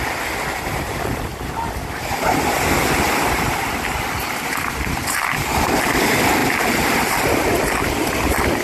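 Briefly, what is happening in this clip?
Sea of Azov surf washing onto the shore, with wind buffeting the microphone.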